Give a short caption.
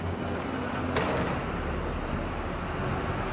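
Outdoor engine rumble.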